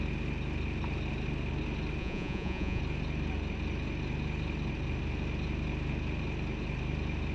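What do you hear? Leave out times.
Scania N230UD Omnidekka double-decker bus heard from inside the cabin: its five-cylinder diesel engine runs steadily under the floor.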